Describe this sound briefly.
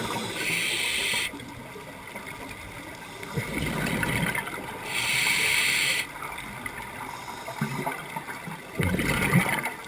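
Scuba diver breathing underwater through a regulator: a hiss of inhaled air.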